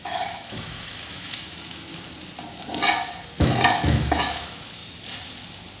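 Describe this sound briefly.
A thin crepe sizzling on a flat pan while a spatula scrapes and folds it over.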